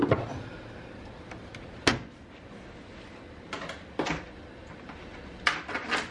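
Scattered knocks and clicks of kitchen handling: a single sharp knock about two seconds in, a couple more a little later, and a quick cluster near the end.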